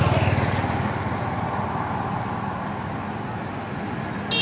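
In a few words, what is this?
traffic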